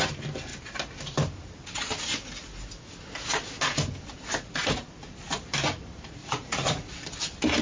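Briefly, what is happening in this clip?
A deck of tarot cards being shuffled by hand.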